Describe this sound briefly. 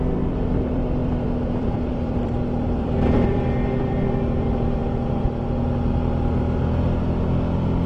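Motorcycle engine running under way at fairly steady revs, with road and wind noise.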